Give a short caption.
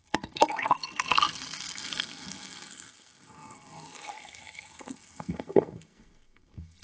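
Cola gulped from a glass jar.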